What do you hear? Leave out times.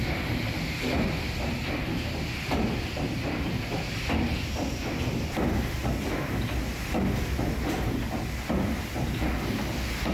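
Paddle steamer Waverley's three-cylinder triple-expansion steam engine running: a steady steam hiss under rhythmic clanking of the cranks and valve gear.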